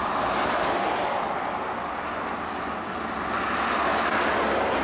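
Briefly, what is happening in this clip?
Car driving along a highway: steady road and wind noise, with engine sounds swelling and fading several times as the car and the traffic around it speed up and pass.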